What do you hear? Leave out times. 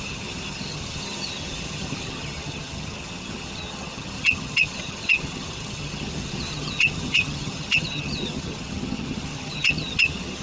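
Common redshank giving its alarm call: short, sharp, high notes repeated in runs of two to six, with pauses between the runs. It is the alarm a parent redshank gives to warn its chicks.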